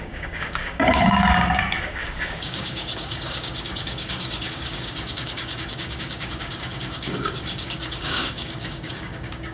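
Scratch-off lottery tickets being scratched on a table, a steady faint rasping. A brief louder sound comes about a second in.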